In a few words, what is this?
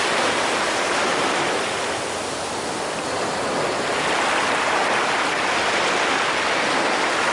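ocean waves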